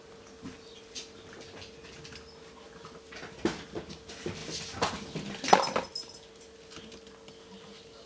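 A Bengal kitten bats, pounces on and mouths a small sparkly toy ball on a hard floor. The sound is a scatter of light taps, clicks and scuffles, busiest and loudest about four to six seconds in.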